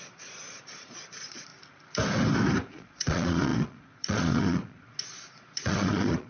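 Four short bursts of flame from a spray can ignited into a torch, each about half a second long with a deep rumble, with a weaker burst between the third and fourth.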